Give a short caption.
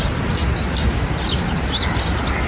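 City street ambience.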